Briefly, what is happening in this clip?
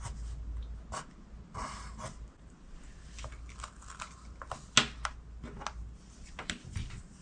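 Pencil sliding on paper, writing the uppercase letter J over and over.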